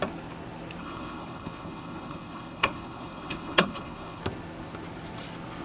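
Small screwdriver working a screw terminal on a circuit board inside a clear plastic case, fastening wires: a handful of faint, sharp clicks and taps, the loudest about two and a half and three and a half seconds in.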